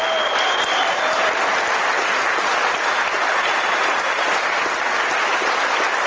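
Audience applauding steadily in a large hall, dense clapping throughout.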